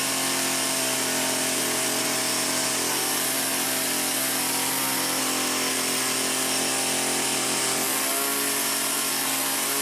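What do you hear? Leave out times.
Homemade gasoline-powered vacuum cleaner's small petrol engine running steadily under load as it vacuums, a bit loud.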